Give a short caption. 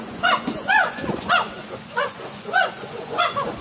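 Chimpanzees calling.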